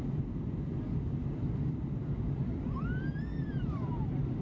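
Steady low cabin noise of an Airbus A321 in flight, engines and airflow heard from a window seat over the wing. About three seconds in, a short high squeal rises and then falls in pitch.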